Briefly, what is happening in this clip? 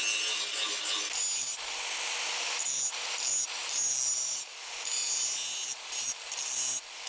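Handheld angle grinder grinding the edge of a forged steel axe head.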